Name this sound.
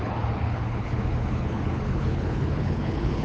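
engine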